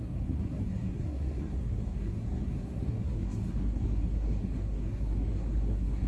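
Cabin noise inside an Airbus A320-family jet airliner descending low on approach to landing: a steady, deep rumble of the engines and rushing air.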